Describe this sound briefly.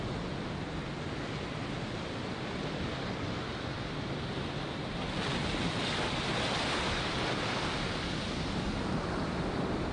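Sea waves washing and breaking.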